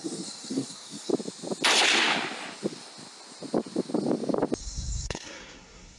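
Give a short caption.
AR-15 rifle firing single shots.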